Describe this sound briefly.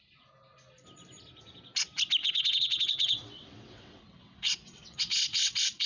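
Caged cucak jenggot (grey-cheeked bulbul) singing loudly and continuously.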